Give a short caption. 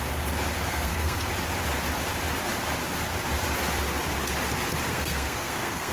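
Steady hiss of rain, with sharp knocks of a cleaver blade on a plastic cutting board as vegetables are chopped.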